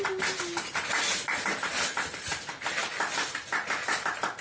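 A man clapping his hands, quick irregular claps several times a second. A long falling tone fades out in the first second.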